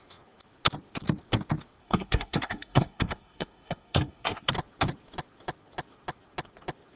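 Typing on a computer keyboard: a run of uneven key clicks, a few a second.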